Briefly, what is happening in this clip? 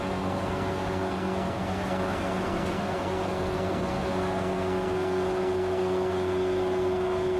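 MT54 traction motors of a JR 185 series electric train growling at a steady pitch as the train cruises at speed, heard inside the motor car, over the rumble of wheels on the rails.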